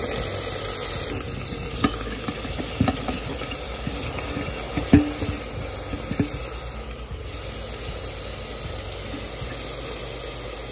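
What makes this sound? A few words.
frying food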